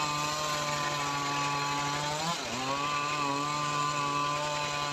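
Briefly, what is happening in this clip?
Homemade engine-driven circular saw bench ripping mahogany boards.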